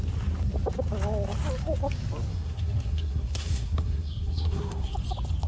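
Chickens clucking: a run of short wavering calls about half a second in and another near the end, with scattered light taps, over a steady low rumble.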